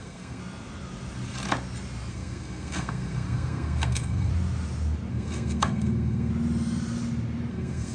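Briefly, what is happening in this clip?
Damascus-steel VG10 chef's knife slicing paper and chopping rope on a wooden cutting board: sharp knocks and clicks as the blade strikes the board, scattered through.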